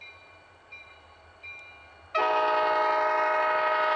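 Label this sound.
train horn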